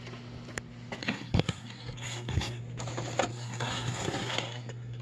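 Cardboard boxes and plastic blister-carded toy cars being handled and shuffled: irregular clicks, taps and rustling over a steady low hum.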